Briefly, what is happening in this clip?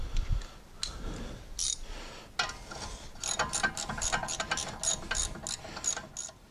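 Hand socket wrench ratcheting, with metal clinks and knocks, as the two 17 mm rear brake caliper bracket bolts are loosened and backed out.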